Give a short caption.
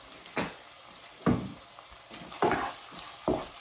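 Shaved beef, onions and green peppers frying in a skillet with a soft, steady sizzle.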